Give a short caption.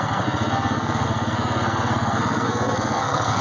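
An engine running steadily, its note rising a little now and then.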